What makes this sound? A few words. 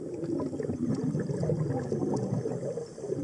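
scuba bubbles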